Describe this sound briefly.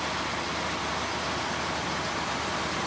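Rebuilt Cadillac 425 cubic-inch V8 idling steadily, heard close up over the open engine bay.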